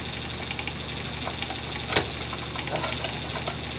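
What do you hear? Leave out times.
Small clicks and ticks of a screwdriver pushed into the release slot of a light switch's push-in terminal while the wire is worked loose.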